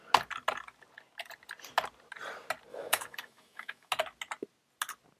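Computer keyboard being typed on: irregular keystroke clicks in short runs with brief pauses between them.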